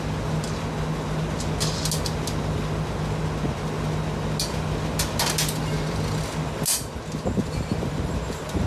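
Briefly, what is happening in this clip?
Scattered light metallic clicks and clanks as sheet-steel tool cart parts and loose bolts are handled.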